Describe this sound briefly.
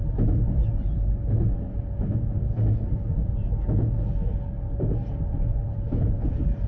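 Cabin noise of a Series E257 electric limited express train running at speed: a steady low rumble of wheels on rail, irregular clicks and knocks from the track, and a steady hum held throughout.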